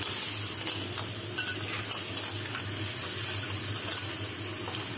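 Clams, cherry tomatoes and onion sizzling in a hot wok as they are sautéed dry before water goes in, with faint clicks of the spatula against shells and pan. A steady low hum runs underneath.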